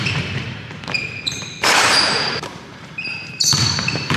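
A basketball being dribbled on a gym's hardwood court, with short high sneaker squeaks as players cut. A louder burst of noise comes about two seconds in and another near the end.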